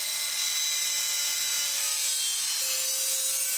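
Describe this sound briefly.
Angle grinder cutting through a steel bracket clamped in a vise, its motor running steadily under load.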